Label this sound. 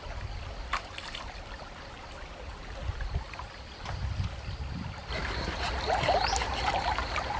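stream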